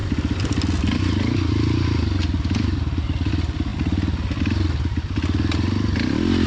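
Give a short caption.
Off-road trail motorcycle engines running hard.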